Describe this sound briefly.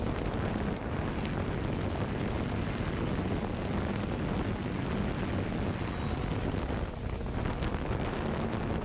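Camera drone in flight: a steady whir of its motors and propellers, with wind rushing over the on-board microphone.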